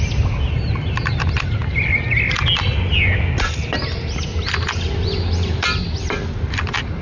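Toy Mauser C96-style broomhandle pistol, loaded and then fired several times. Each shot is a sharp snap, the loudest about three and a half seconds in and a quicker run of them near the end.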